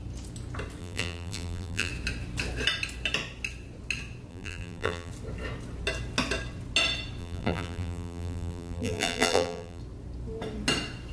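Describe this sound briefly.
Forks, knives and serving tongs clinking and scraping on plates as food is served and steak is cut, in irregular sharp clinks throughout, over a steady low hum.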